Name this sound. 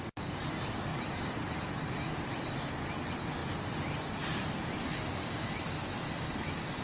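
background noise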